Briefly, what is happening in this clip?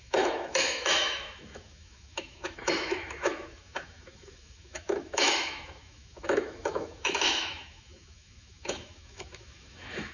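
Scattered clicks, clinks and short rattles of a hand tool and fasteners working on a riding mower engine's cover, at irregular intervals with no motor running.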